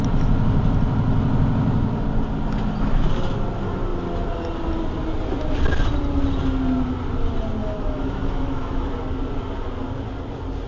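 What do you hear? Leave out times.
Mercedes-Benz Citaro G articulated bus's rear diesel engine running while the bus stands still: a loud, steady low rumble with tones that slowly drift up and down.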